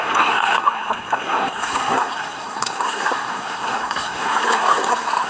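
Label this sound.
lake waves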